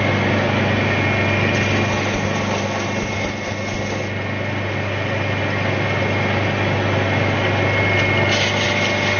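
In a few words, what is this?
belt sander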